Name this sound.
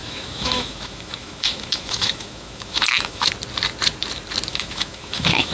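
slime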